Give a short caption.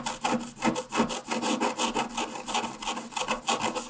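Wooden stylus scratching the black coating off a scratch-art sheet in quick, short back-and-forth strokes.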